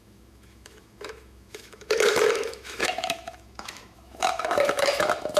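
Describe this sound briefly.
Hard plastic owl-shaped toy container being handled and twisted open: rough crackling and rubbing of plastic in two long stretches.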